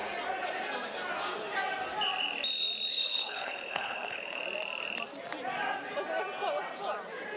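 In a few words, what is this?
buzzer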